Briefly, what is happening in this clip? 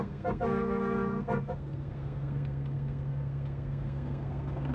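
Heavy truck's diesel engine running under way, heard from inside the cab.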